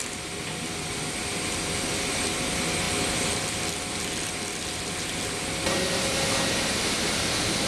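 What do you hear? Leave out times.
Varkie SVA submersible horizontal sludge pump running steadily, pumping sludge: a constant mechanical hum under a steady hiss.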